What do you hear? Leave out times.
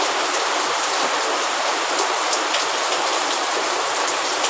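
Steady rain falling, a dense even hiss with scattered sharper ticks of individual drops.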